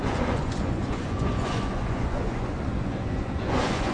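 Steady low rumble of a ship's engines, with a rushing noise that swells briefly three times.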